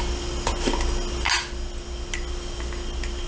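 A plastic spoon tapping and clicking against a glass pan while stirring a hot liquid: scattered light taps, with one sharper knock a little before the middle. A faint steady hum runs underneath.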